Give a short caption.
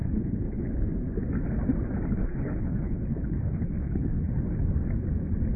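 Small sea waves sloshing against a phone held at the water's surface: a low, steady rumble with a few faint splashy ticks.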